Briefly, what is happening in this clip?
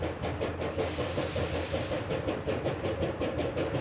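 Replica 1860s 4-4-0 steam locomotive No. 17 "York" approaching under power, its exhaust chuffing steadily and growing louder as it nears.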